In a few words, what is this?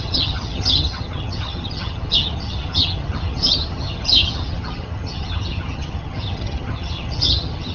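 bird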